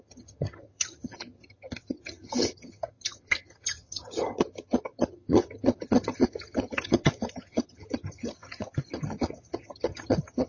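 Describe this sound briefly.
Close-miked eating sounds: chewing a mouthful of dal and rice, with many small mouth clicks and a few louder bites.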